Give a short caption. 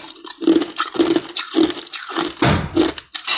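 Chunks of ice crunched and chewed close to the microphone.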